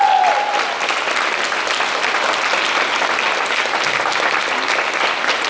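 Audience applause: many hands clapping steadily, with a long sustained "woo" from the crowd that fades out about a second in.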